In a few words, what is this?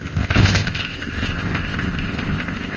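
water tap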